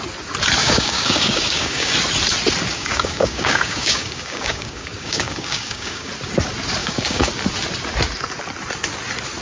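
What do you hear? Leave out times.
Footsteps pushing through dense undergrowth: leaves rustling and twigs snapping in irregular sharp cracks.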